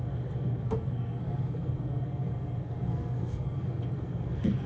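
Steady low hum of a room heater, with a few faint taps as a plastic sauce bottle is handled and set down, and one sharp click at the very end.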